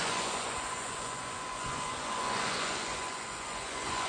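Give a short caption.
Cordless stick vacuum cleaner running.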